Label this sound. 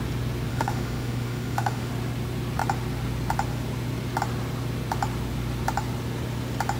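computer mouse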